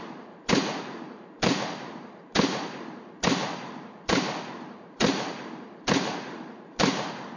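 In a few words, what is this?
rifle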